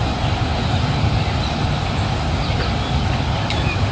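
Outdoor ambience by a pond: a steady low rumble with faint, scattered bird chirps, and one sharp click about three and a half seconds in.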